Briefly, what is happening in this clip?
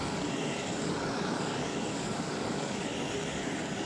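Handheld kitchen gas torch burning with a steady rushing hiss, its flame played over roasted eggplant skins to char them for a smoky flavour.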